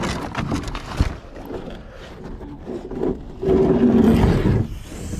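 A heavy mud-caked metal bathtub scraping and knocking against a concrete ledge as it is hauled up by hand. The grinding gets louder about three and a half seconds in, and there is a sharp knock near the end.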